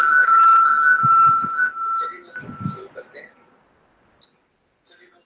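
Audio from an embedded online video playing through a screen-share on a video call: a steady, high whistle-like tone with faint sounds beneath it. It fades out about three seconds in, as the video is paused, leaving near silence.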